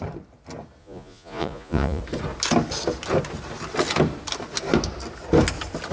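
Old tractor-cab stereo head unit being slid out of its mounting slot in the overhead console: its metal case scraping and knocking against the plastic trim, with irregular clicks and bumps starting about one and a half seconds in.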